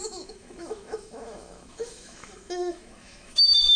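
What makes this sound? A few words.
bird whistle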